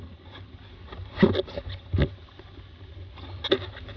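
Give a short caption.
Strong wind buffeting the microphone in a steady low rumble, broken by irregular sharp splashes as spray and chop slap against a Laser dinghy's hull while it sails fast in a blow.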